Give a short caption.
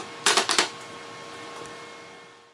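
Walnut folding camping shelf being folded flat and opened out again: irregular wooden clacks and knocks as the slatted shelves and scissor legs swing together and set down on the workbench.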